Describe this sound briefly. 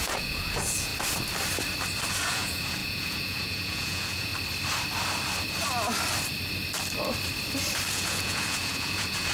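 Steady high chirring of night insects, broken by a few sharp knocks and clicks.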